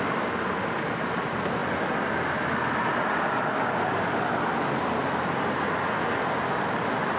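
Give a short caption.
Steady machinery and vehicle noise from a construction site, swelling and easing.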